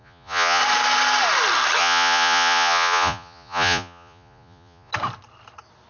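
Brushless RC motor with a KingVal 35 A ESC being run up on the throttle after a brushless conversion: twice it spins up to a steady high whine, holds about a second, and spins back down, followed by a few shorter, fainter blips. This is the first power-up test of the new motor and ESC.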